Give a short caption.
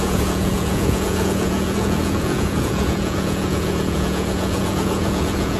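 Small go-kart engine running steadily under way, its speed governor removed.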